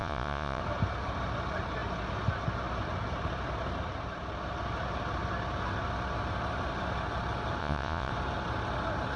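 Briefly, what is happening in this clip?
Aerial ladder fire truck's engine running steadily, with a steady high whine over the engine drone and a few small clicks.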